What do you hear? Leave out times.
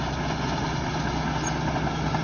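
Bulldozer's diesel engine running steadily while working, pulling harder in two long stretches, with a few short knocks.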